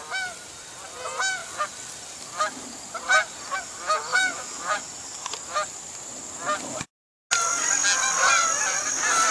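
Geese in flight honking: scattered single honks from a small flock, then, after a cut about two-thirds of the way through, a larger flock calling constantly with many overlapping honks.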